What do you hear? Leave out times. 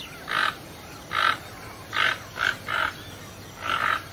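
Female toucan calling.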